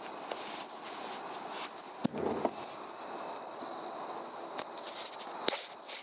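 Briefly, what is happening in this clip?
Night insects, crickets, trilling as one steady high-pitched tone.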